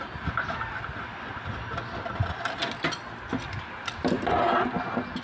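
Screwdriver and metal parts ticking and scraping against the wire terminals of a window aircon compressor's capacitor as the wires are worked loose, over a steady background noise. A louder clatter of handling comes a little past three and a half seconds in.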